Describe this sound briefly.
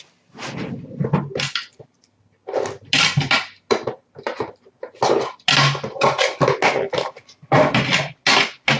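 Hands unwrapping a hockey card box: packaging crinkling and crumpling, with many sharp clicks and knocks as the card tin and wrappers are handled.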